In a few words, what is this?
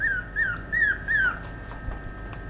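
puppy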